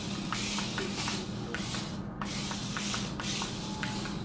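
Small toy RC stunt car's electric motors whirring in bursts about a second long as it is driven across a tile floor, with a few light clicks.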